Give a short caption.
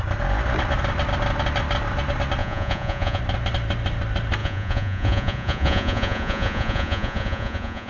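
Older snowmobile engine running steadily at idle after being pull-started.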